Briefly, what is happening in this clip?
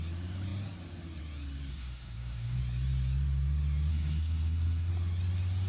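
Steady high-pitched insect buzz of the forest.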